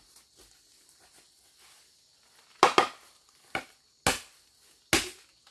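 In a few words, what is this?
hand tool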